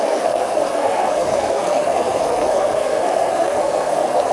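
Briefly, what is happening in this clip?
Steady rushing of river water, with a few faint short high chirps over it.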